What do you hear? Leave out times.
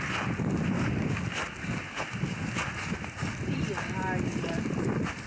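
Wind buffeting the microphone in irregular gusts, with scuffing footsteps through wet grass and slushy snow.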